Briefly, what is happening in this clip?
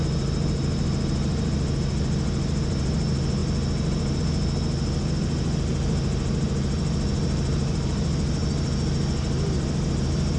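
Helicopter in flight, rotor and turbine running at a steady drone with a thin high whine above it.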